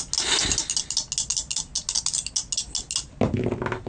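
Two dice rattling in cupped hands, a rapid run of clicks as they are shaken, then thrown onto a cloth table mat with a louder clatter about three and a half seconds in.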